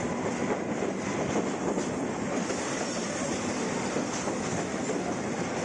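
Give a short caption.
Freight train wheels rolling on the rails at close range: a steady loud rumble and clatter, with a faint thin squeal running through it.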